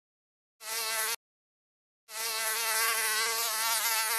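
A fly buzzing in two passes: a short buzz about half a second in, then a longer buzz with a wavering pitch that grows louder near the end and cuts off suddenly.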